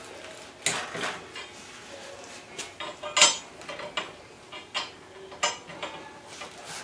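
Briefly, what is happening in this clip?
Irregular metallic clicks and clinks of a socket and adjustable torque wrench being fitted onto and turned on the steel fuel nozzles of a jet engine's fuel manifold ring, rechecking each nozzle's tightness at the set torque.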